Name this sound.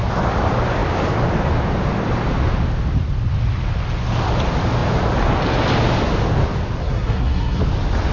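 ocean waves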